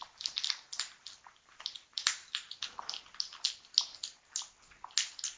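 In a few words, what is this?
kitten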